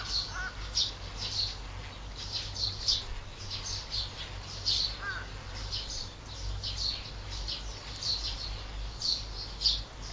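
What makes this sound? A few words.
birds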